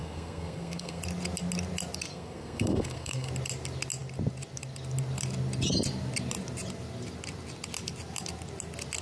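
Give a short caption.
Metal pick clicking and scraping against the metal casing tabs of a small slide selector switch, prying at it to open the switch for repair: an irregular series of sharp clicks and short scrapes.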